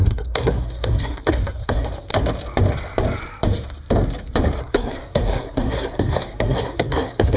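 Hammer blows, about three a second, crunching into a rusted-out pickup rocker panel and breaking away rotted sheet metal and rust; they stop just before the end.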